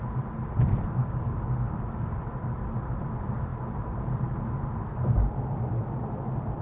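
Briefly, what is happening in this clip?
Road and engine noise inside a car driving on the freeway: a steady low rumble, with a faint steady high whine through much of it and a few light knocks.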